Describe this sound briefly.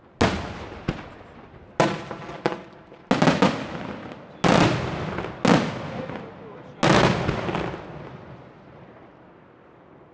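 Senatore Fireworks aerial shells bursting one after another, about seventeen sharp bangs at uneven intervals.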